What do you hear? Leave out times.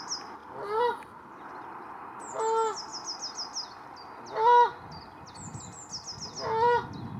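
Canada geese honking.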